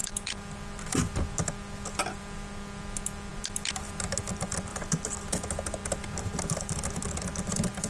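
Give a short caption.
Typing on a computer keyboard.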